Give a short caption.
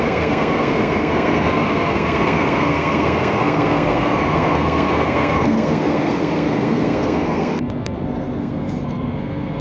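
Delhi Metro train pulling out of an elevated station: a steady electric motor hum with wheel and rail noise.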